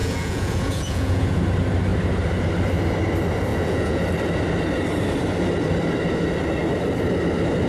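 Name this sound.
passenger train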